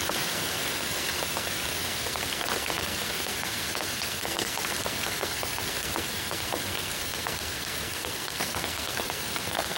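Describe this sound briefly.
Steady rain falling.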